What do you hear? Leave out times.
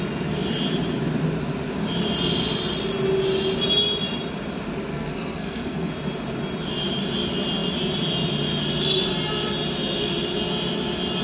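Street traffic at a standstill, heard from inside a stopped car: engines running under a steady rumble.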